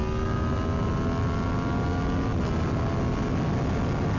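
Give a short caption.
Aprilia Tuono 1100 Factory's V4 engine running through a LeoVince LV10 Shorty exhaust.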